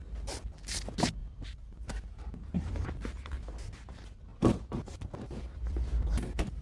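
Scattered light knocks and clicks of a timber frame being handled and bar clamps being fitted and tightened, with one sharper knock about four seconds in.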